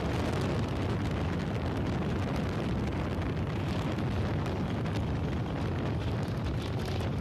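Wind buffeting the microphone from a moving vehicle, a steady dense rumble strongest in the low end, with road and vehicle noise beneath it.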